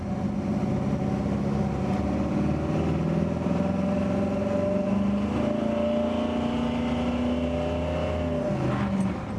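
A car engine running, its pitch climbing slowly as the revs rise, holding, then dropping away about eight and a half seconds in.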